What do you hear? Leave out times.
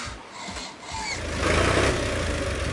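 Tractor engine starting.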